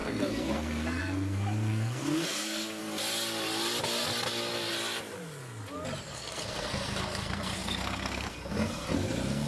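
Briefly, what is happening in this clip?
Off-road competition 4x4 engines revving up and down in repeated bursts under load, climbing a steep dirt slope.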